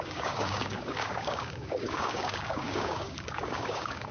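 Shallow floodwater sloshing and splashing irregularly, in uneven bursts.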